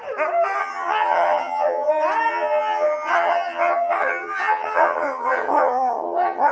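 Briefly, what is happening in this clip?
A husky howling in long, wavering yowls that rise and fall in pitch, with hardly a break.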